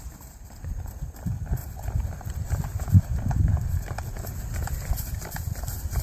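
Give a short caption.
Hoofbeats of a young thoroughbred gelding ridden at the canter over grass: dull, irregular thuds, louder at times as the horse passes nearer, over a low rumble of wind on the microphone.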